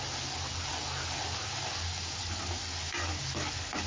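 Ground onion-tomato masala sizzling steadily as it fries in mustard oil in a kadhai, stirred with a spoon that scrapes the pan, with a couple of sharp knocks of the spoon on the pan in the second half.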